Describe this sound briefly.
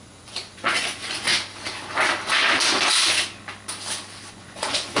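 Paper pages of a spiral-bound sketchpad rustling as they are flipped over and the pad is handled.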